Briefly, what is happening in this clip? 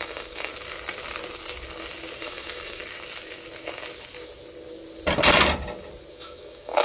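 A plastic slotted spatula scraping and pressing against a nonstick frying pan as marshmallow Peeps fry.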